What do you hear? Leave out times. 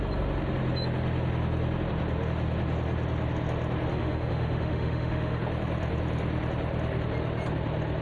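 Vehicle engine running with a steady low drone as it drives slowly over a rough, muddy dirt yard and road, its pitch shifting now and then.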